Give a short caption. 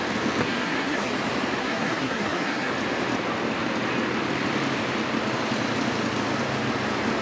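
Road traffic: a steady wash of cars and motorcycles.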